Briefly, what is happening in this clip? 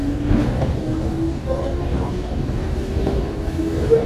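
Ride sound inside a JR West 105 series electric train motor car: steady rumble with a traction motor whine that rises gradually in pitch as the train accelerates. A few rail-joint clicks are heard.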